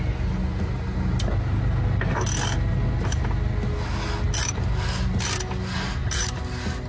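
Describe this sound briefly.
Hand ratchet wrench being worked on a fastener under a truck's hood.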